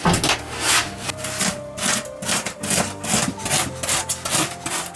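A hand blade sawing back and forth through an extruded-polystyrene (Technoplex XPS) insulation board: quick rasping strokes, about three a second, that stop near the end.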